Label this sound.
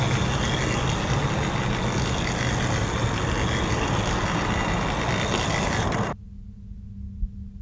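machine noise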